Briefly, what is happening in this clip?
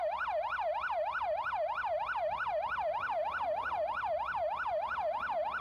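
Emergency siren at a crash scene sounding a fast, steady yelp.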